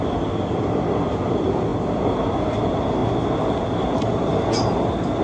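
Seoul Subway Line 2 train running at steady speed: an even rumble and rail noise with a faint high whine held throughout, and two faint ticks about three and a half and four and a half seconds in.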